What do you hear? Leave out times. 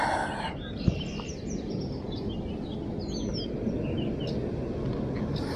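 Small birds chirping and twittering in many short, high calls over a steady low background rush.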